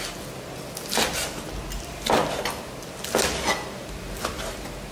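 Chef's knife slicing fried chicken leg steak on a cutting board, the blade knocking sharply on the board several times, roughly once a second.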